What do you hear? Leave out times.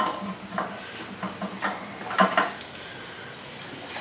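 Gasoline being poured from a fuel can into a Honda Ruckus scooter's tank.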